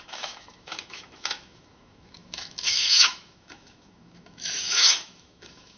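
Sheets of paper rustling with small handling clicks, then two half-second rasping swishes about two and a half and four and a half seconds in: a freshly sharpened Russell Green River Works carbon steel knife slicing through paper to test its edge.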